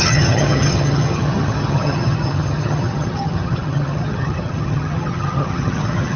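Steady low rumble of street traffic, with a brief louder noisy burst at the very start.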